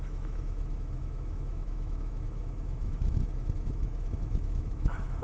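Steady low rumble of a car's running engine and its air conditioner blowing through the dashboard vents, heard from inside the cabin.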